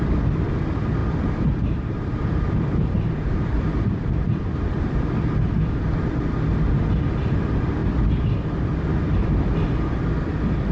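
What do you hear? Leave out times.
Vienna U-Bahn U1 metro train running at speed, heard from inside the carriage: a steady low rumble of the wheels on the rails.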